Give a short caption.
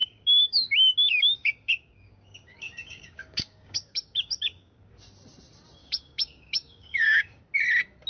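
Oriental magpie-robin (kacer) singing: loud, repeated phrases of quick whistled notes in short runs with brief pauses between them, broken now and then by a harsh, scratchy note.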